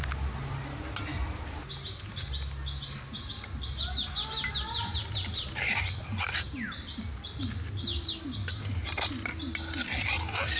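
Small birds chirping: runs of short, high chirps, each falling in pitch, repeating several times a second. A few sharp clicks come in the middle and near the end.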